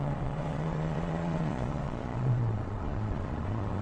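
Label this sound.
car engine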